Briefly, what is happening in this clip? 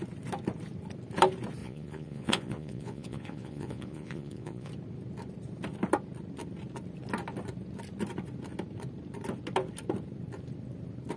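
Scattered light knocks and clicks as a long fishing line is handled over the side of a small wooden outrigger boat, over a steady low rumble.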